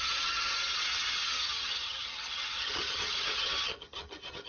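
Right-angle drill boring a bolt hole through a steel bracket, a steady, loud cutting hiss that stops about four seconds in. A quick run of small clicks and scrapes follows.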